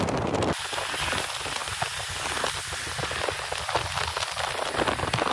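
Rain pattering: an even hiss crowded with small ticks. Under a second in it cuts in abruptly, replacing a low rumble of wind and road noise from a moving car.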